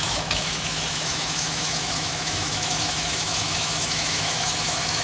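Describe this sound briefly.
Kitchen tap running steadily into a stainless steel colander in a sink, the water spattering over leafy greens as they are rinsed.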